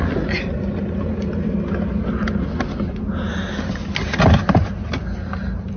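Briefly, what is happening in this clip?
Hands working a plastic wiring connector free from a car door card: faint clicks and handling noise.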